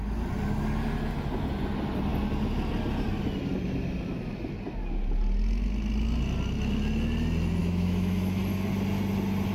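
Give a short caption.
Bulldozer's diesel engine working under load in two cycles.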